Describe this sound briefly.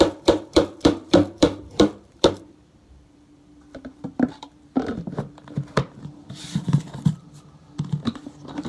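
Tissue paper being crunched and crumpled by hand.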